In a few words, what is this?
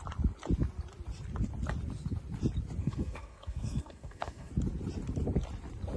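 footsteps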